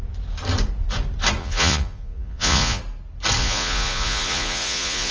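Red cordless drill/driver working at a pipe-handrail flange on a concrete wall. It goes in several short trigger pulses over the first two seconds, then a longer burst, then a steady run of about two seconds near the end.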